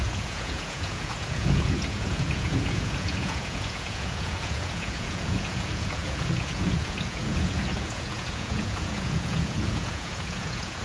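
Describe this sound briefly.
Steady rain falling on garden leaves and a patio.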